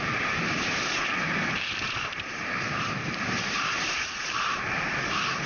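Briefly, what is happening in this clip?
Wind buffeting the microphone with skis hissing through snow on a fast downhill run.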